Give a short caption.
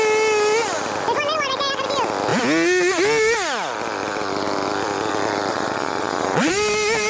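Small two-stroke power-tool engine revving in several bursts.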